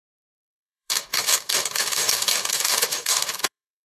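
Typewriter keys clacking in a quick run of about a dozen strokes, several a second. The run starts about a second in and stops abruptly a little after two and a half seconds.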